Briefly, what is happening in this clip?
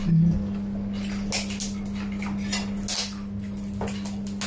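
Metal spoons and plates clinking and scraping in irregular short clicks as food is served and eaten from trays, over a steady low hum.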